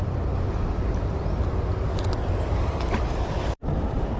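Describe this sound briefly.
Steady low rumble of wind buffeting the microphone.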